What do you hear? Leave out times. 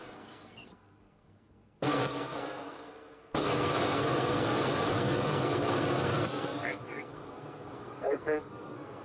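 Rolls-Royce Spey turbofan running on test in a hush house, loud and steady in three long stretches.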